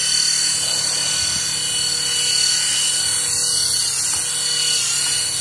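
Small electric motor and propeller of a hand-launched LED flying-ball toy whining steadily at high pitch as it spins up and hovers, the pitch dipping slightly about four and a half seconds in.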